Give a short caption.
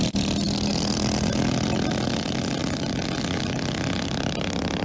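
Small mini bike engines revving hard as the bikes launch and accelerate away, their sound fading slowly with distance.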